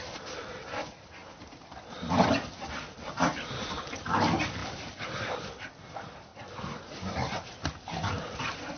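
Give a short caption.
Two pit bulls play-fighting.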